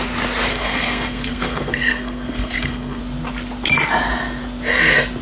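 A metal spoon clinking and scraping against oyster shells on a plate, with a sharp clink about three and a half seconds in and a few more about a second later. Quieter rustling comes before, over a faint steady hum.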